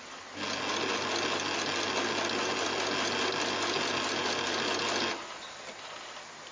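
Old Singer household sewing machine running at a steady speed, stitching through curtain fabric: it starts about half a second in and stops about four and a half seconds later.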